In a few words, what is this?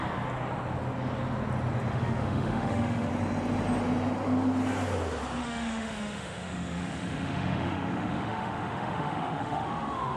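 fire engine siren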